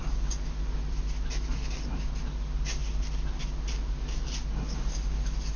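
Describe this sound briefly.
Hake brush stroking across thin watercolour paper: a run of short, brief swishes over a steady low hum.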